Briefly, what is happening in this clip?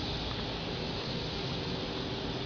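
Steady hiss of a gravity-feed paint spray gun blowing paint onto a car body, over the rush of a spray booth's air and a faint low hum.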